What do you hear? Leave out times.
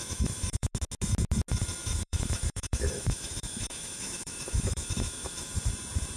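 Camcorder recording noise with no clear sound source: irregular low bumps on the microphone over a steady hiss and a faint high whine.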